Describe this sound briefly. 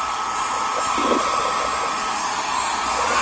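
Aniekin 1875-watt ionic hair dryer running: a steady rush of air with a high motor whine.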